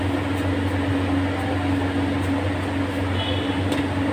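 Steady low mechanical hum with a constant tone and even background noise, like a motor running. A few faint light clicks come through over it.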